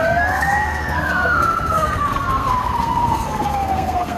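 Siren wailing. Its pitch rises quickly, then falls slowly over about three seconds, with a second sweep crossing it, and it starts to rise again near the end.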